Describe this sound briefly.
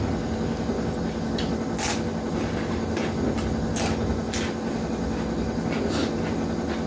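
A person eating with fingers and a spoon: a handful of faint short mouth and utensil sounds.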